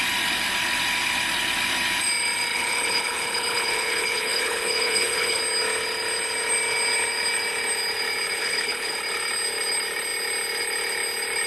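Milling machine running, spinning a clock-wheel tooth cutter held in a drill chuck over a brass wheel blank, as the first tooth cut is set up. A steady whine, with a lower hum joining about two seconds in.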